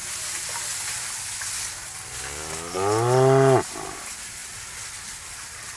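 A cow mooing once, a call about a second long about two and a half seconds in, over low background noise.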